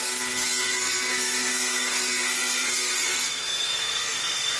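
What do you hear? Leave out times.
Handheld electric power tool running continuously with a steady motor whine while abrading a frame's surface.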